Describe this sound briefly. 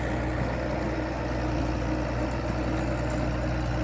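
Luzhong LZ504B 50 hp four-wheel-drive diesel tractor running steadily while a rear rotary tiller churns grass turf into soil.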